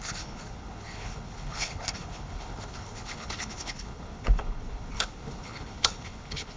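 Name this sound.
paintbrush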